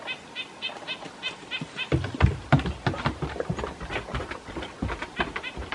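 Male red-breasted nuthatch calling a rapid series of short nasal notes, about four a second, going on through the whole stretch. A burst of low thumps and knocks, the loudest sound, comes about two seconds in and lasts about a second and a half.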